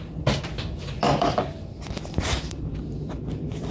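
Dishes and cutlery clattering as they are handled and set down: a few sharp clinks and knocks, the loudest a little over a second in, followed by a short shuffling noise and another click near the end.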